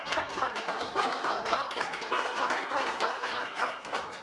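Small audience applauding, dying away near the end.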